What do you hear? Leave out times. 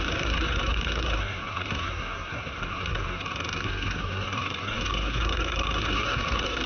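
Go-kart engine running hard at race pace, its pitch falling into corners and rising again on acceleration, with a strong low rumble underneath. Another kart's engine is close ahead.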